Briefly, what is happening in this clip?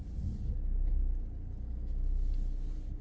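Low, steady engine and road rumble inside a car cabin as it drives slowly through a wet parking lot in rain.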